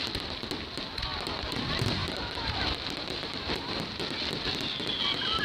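Fireworks display: a rapid barrage of bangs and crackling shell bursts, several every second, with a heavier boom about two seconds in.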